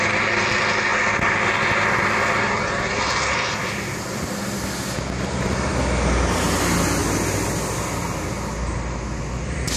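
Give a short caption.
Road traffic passing close by: a bus, trucks and motorcycles going past, their engine and tyre noise swelling and fading.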